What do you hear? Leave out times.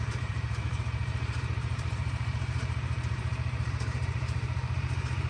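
John Deere tractor engine running steadily under load while powering a small square baler, with the baler's mechanical clatter over the engine drone.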